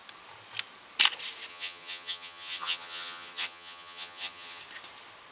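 Memento Mori playing cards clicking as the two halves of the deck are pressed and weaved together edge to edge in a faro shuffle: irregular sharp little clicks, the loudest about a second in.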